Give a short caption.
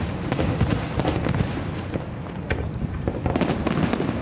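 Aerial fireworks display: shells bursting in quick succession, with many overlapping bangs and crackles that swell into louder volleys several times.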